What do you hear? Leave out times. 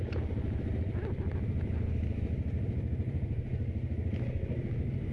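Yamaha Grizzly 700 ATV's single-cylinder engine running steadily under way on a trail, with a few light clicks and knocks.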